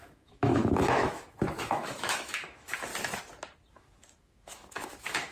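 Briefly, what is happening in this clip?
Paper rustling and crinkling as a sheet of gift-wrap paper and other stationery are handled and taken out of a box. The crackles come irregularly.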